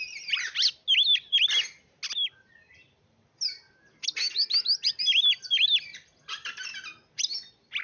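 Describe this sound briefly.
Oriental magpie-robin singing in separate phrases.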